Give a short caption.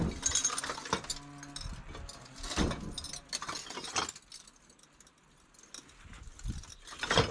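Empty glass bottles clinking and clattering against each other in a bottle bank as an electric scooter is dragged out over them, in several bursts.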